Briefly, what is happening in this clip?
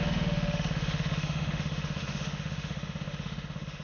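Engine of an orange off-road UTV buggy running with a fast, even pulse.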